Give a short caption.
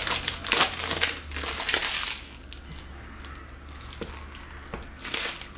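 Trading-card packaging crinkling and tearing by hand, with scattered clicks and taps from card holders and boxes being handled.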